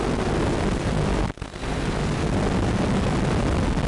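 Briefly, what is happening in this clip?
Walkera F210 racing quadcopter's brushless motors and propellers whining, the pitch rising and falling with the throttle.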